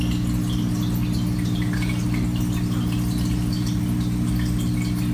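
Aquarium running: a steady low hum from the tank equipment, with faint scattered drips and bubbling of water.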